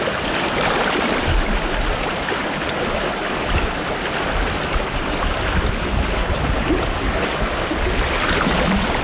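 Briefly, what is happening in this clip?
Rio Costilla (Costilla Creek) running over a rocky riffle: a steady rush of flowing water, with occasional low rumbles.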